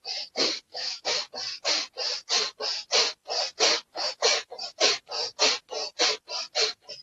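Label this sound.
breathing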